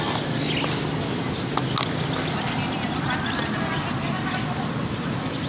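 Low, steady outdoor background noise with faint scattered chirps, broken by two sharp clicks a fraction of a second apart about one and a half seconds in.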